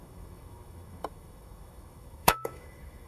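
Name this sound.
air rifle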